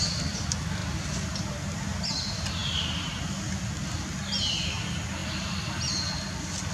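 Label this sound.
bird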